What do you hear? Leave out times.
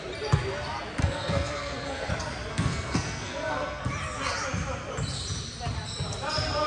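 Basketball game noise in a large gym hall: a ball bouncing on the hardwood court, short high sneaker squeaks and players' voices, all echoing.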